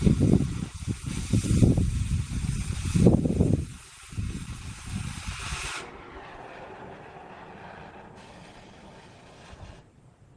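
Oxy-acetylene cutting torch cutting through steel: a loud rushing hiss with an uneven low rumble. It stops about five and a half seconds in, leaving a quieter hiss that cuts off around nine and a half seconds in.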